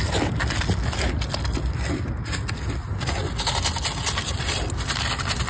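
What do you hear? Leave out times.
Goat kid suckling at its mother's udder: quick, irregular wet clicks and smacks, with a steady low rumble beneath.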